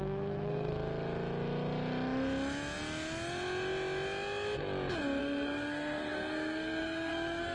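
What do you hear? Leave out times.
Ford Mustang Mach 1's 4.6-litre DOHC V8 through an aftermarket exhaust, heard at the tailpipe while driving. It accelerates hard.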